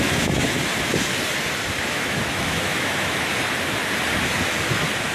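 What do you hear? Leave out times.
Wind blowing across the microphone over rough sea, a steady rushing noise with a few brief buffets.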